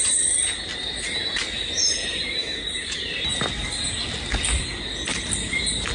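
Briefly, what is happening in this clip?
Insects trilling steadily at two fixed pitches, with birds calling in short high whistles now and then, and the scattered taps of footsteps on concrete.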